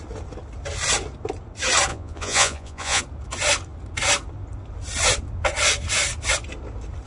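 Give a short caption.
Broom sweeping snow off the wooden plank deck of a small rail flatcar.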